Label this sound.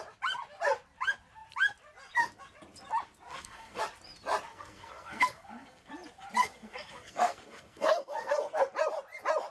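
dog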